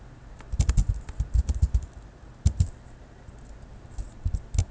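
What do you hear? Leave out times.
Typing on a computer keyboard: short bursts of keystrokes separated by pauses.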